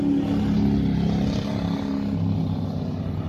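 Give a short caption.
Ford 302 V8 race cars at full throttle on a dirt track.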